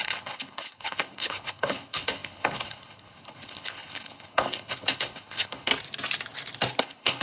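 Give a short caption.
Paper banknotes being handled and sorted by hand: an irregular run of crisp rustles, flicks and soft slaps as bills are picked up, flipped through and laid down on a hard tabletop.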